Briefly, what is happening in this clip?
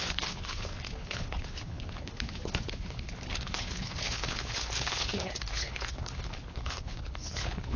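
Crinkling and rustling of a foil package and plastic bottle carried in hand, in irregular bursts, over a steady low hum.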